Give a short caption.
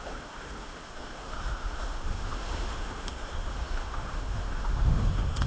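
Walking through forest undergrowth: footsteps and branches brushing past the camera.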